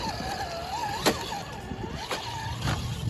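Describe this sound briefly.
Traxxas TRX-4 RC crawler's electric motor and gears whining, the pitch wavering up and down with the throttle as it crawls over rock, with a few sharp clicks and knocks of the tyres and chassis on stone.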